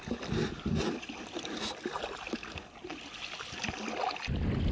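Small splashes and lapping of water against an inflatable packraft on calm water. About four and a half seconds in, this gives way to a steady, louder low rumble of wind on the microphone.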